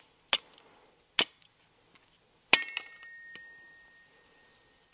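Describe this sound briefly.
A wooden baton striking the top of a Cold Steel Special Forces shovel's steel blade to split a stick.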